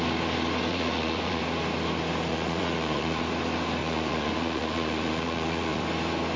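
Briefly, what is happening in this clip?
Steady in-flight aircraft cabin noise: an even rushing hiss with a constant low engine hum and several steady tones, unchanging throughout.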